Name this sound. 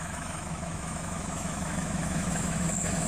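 passenger train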